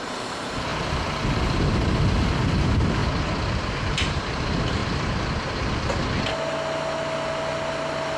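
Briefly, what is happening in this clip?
A fire truck's engine running as it drives the hydraulics of its Bumar Koszalin aerial ladder, raising the rescue basket into the trees.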